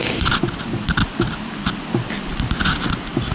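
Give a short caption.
Footsteps on ground covered with dry pine needles: irregular crackles, clicks and soft thuds.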